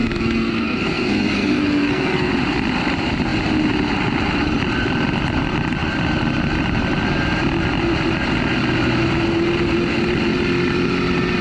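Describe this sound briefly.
A race car's engine running hard, heard from the cockpit.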